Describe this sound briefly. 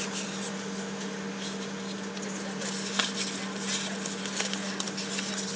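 Soft rustling and sliding of cut paper pieces being handled and laid onto planner pages, with three light clicks spread through, over a steady low hum.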